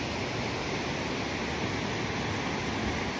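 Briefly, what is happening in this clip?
Steady rush of flowing river water, an even hiss-like roar with no breaks.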